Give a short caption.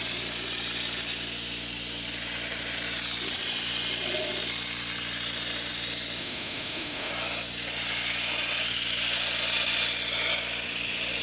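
Air-powered engine cleaning gun spraying compressed air and degreaser onto a bare engine block: a loud, steady hiss, with a steady low hum underneath.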